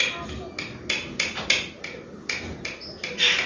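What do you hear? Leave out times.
Alexandrine parakeets biting into watermelon with their beaks.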